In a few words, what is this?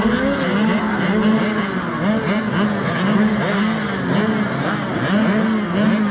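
dirt bike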